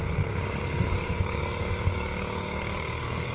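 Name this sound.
kart engine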